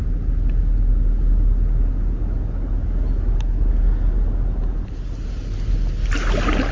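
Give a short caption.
Oru folding kayak being paddled over rocks, with a steady low wind rumble on the microphone.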